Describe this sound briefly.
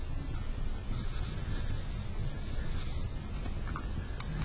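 A hand rubbing and blending charcoal on drawing paper in repeated scratchy strokes.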